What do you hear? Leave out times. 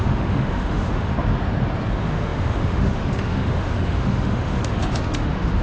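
Busy downtown street ambience: a steady rumble of passing traffic with the chatter of pedestrians on a crowded sidewalk.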